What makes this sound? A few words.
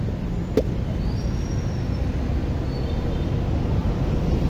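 road traffic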